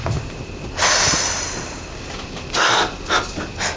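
A person breathing out heavily: a long exhale about a second in, then a shorter, sharper and louder breath just before three seconds, with a couple of small puffs after it.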